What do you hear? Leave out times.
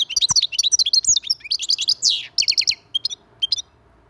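European goldfinch singing.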